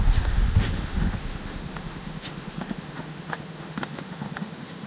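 Goat hooves clicking irregularly on hard, dry ground as the herd walks past. Wind rumble on the microphone dies away about two seconds in.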